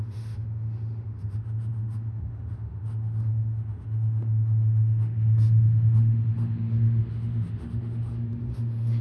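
Gold #94 medium italic nib of a Parker Duofold Centennial fountain pen scratching across notebook paper in short strokes as it writes a line of text, a stub nib with quite a bit of feedback. A steady low hum runs underneath.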